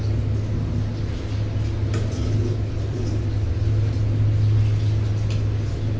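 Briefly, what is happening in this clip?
Metal slotted spoon scraping and knocking against a black karahi while stirring and lifting out dried red chillies fried in oil, with a few scattered clinks.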